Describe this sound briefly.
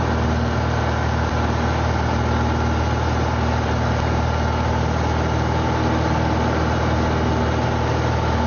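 Cessna 172E's Continental O-300-D six-cylinder engine and propeller droning steadily from inside the cabin during the climb-out just after takeoff, with no change in pitch.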